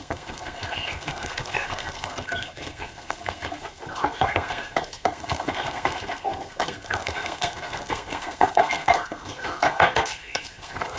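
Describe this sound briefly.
Wire whisk beating a thick egg, milk and flour batter in a ceramic bowl, clicking and scraping against the bowl.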